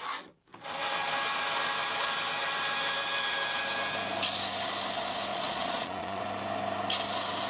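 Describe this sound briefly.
Woodworking.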